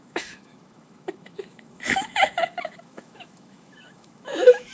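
Two girls laughing hard in breathy bursts, about two seconds in and again near the end.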